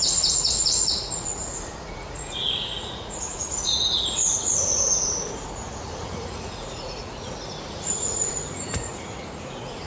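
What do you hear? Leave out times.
Forest birds calling: many short high chirps.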